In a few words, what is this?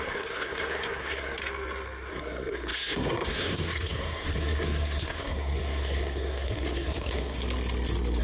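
spinning top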